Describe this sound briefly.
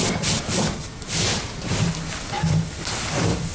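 Soft rustling and rubbing with scattered light knocks, as of fabric and objects being handled by the bed, with a few footsteps on the floor among them.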